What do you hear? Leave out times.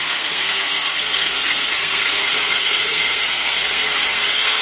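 A180 corn mill, belt-driven by a 2.2 kW electric motor, running steadily while cracking dried corn kernels between its 180 mm grinding plates. It makes a dense, even grinding noise that does not change or break.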